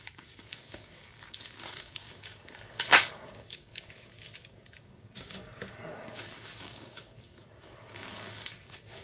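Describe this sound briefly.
Packing paper being torn and crumpled off a stack of comic books in plastic bags, with the plastic crinkling as they are handled.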